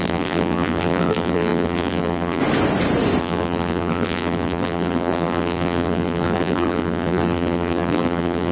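A steady, high-pitched insect drone of the forest, unbroken throughout, with faint low murmurs and rustles beneath it.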